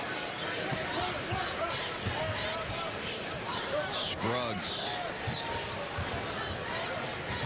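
A basketball being dribbled on a hardwood court, bounce after bounce, with short squeaks of sneakers on the floor, the clearest about halfway through.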